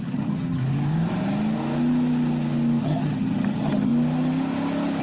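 Lifted Chevrolet Silverado Z71 pickup's engine revving up about a second in and held at high revs, the truck churning through water and mud as it drives out of a pond.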